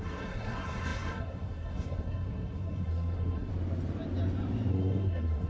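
A vehicle horn sounds steadily for about a second and a half at the start, over a constant low hum of engines and street traffic.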